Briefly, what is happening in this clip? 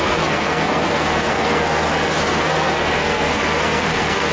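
Diesel engine of a tracked hydraulic excavator running with a steady low drone over a constant hiss.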